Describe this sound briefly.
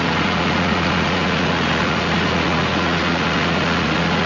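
Vehicle engine running steadily while under way, under a constant wash of road and wind noise.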